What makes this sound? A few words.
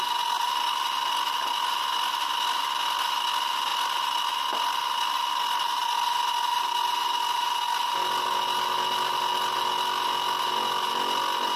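milling machine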